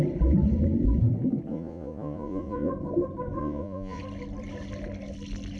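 Muffled water sounds in a swimming pool: heavy sloshing and splashing for the first second and a half, then calmer, with a steady hum underneath.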